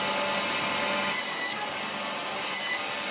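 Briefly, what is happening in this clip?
Meat band saw running steadily, its blade cutting through trotter bone with a high whine and hiss. A few short, sharper rasps stand out along the way.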